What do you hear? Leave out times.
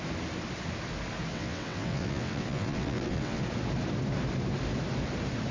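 Heavy downpour: rain pouring onto leaves, shrubs and grass as a steady, even hiss.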